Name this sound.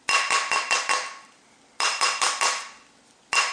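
mallet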